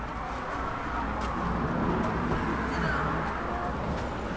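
Road traffic: a car passing on the adjacent road, its tyre and engine noise swelling to a peak about halfway through and then easing off, over a steady low rumble.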